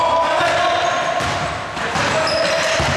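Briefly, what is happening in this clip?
A basketball bouncing and being dribbled on a wooden gym floor during play, with short thuds and players' shouts over it.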